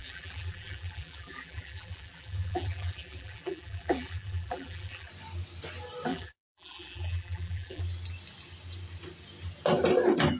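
Wooden spatula stirring and scraping mutton liver pieces through spiced masala in a metal pan, a soft stroke every second or so, over a faint sizzle and a steady low hum. Near the end a glass lid is set down on the pan with a brief clatter.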